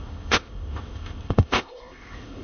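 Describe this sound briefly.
Wet clothes being beaten by hand against a concrete washing slab.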